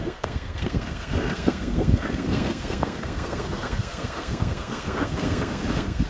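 A sled sliding over packed snow, with uneven scraping and crunching throughout, and wind buffeting the microphone.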